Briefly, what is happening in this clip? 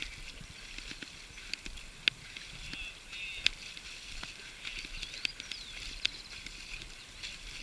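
Bicycle wheels churning through shallow lake water, splashing, with scattered sharp clicks over a steady high hiss.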